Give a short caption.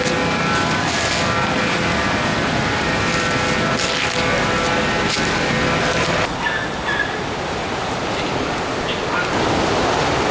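Motor scooter engine running close by with street noise and a few sharp clicks.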